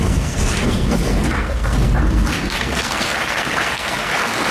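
An audience applauding, dense and steady, with a low rumble beneath it that stops about three seconds in.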